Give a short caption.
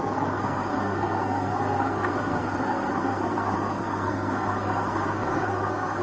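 Bosch front-loading washing machine taking in water.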